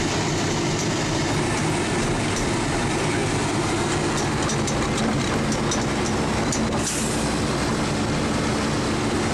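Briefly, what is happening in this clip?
Inside the cab of a 1991 Ford L9000 plow truck under way: the diesel engine running under load with a steady, heavy rumble and rattle as the plow and wing push snow.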